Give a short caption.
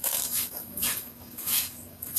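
Light clinking and clicking of rhinestone trim and a plastic clock case being handled: about six separate taps.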